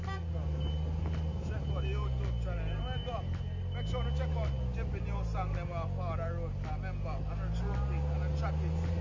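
Engine of an open-top car driving on the road. Its pitch rises and falls several times as it speeds up and slows, with men's voices talking over it.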